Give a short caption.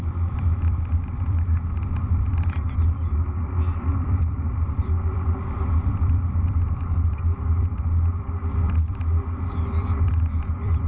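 Wind buffeting an action camera's microphone while riding a mountain bike on a paved road, a loud steady low rumble with tyre noise beneath it and a few brief clicks.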